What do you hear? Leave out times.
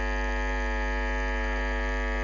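WDP4D diesel locomotive's two-stroke V16 EMD 710 engine working hard as it approaches, a steady drone with many layered tones over a low hum.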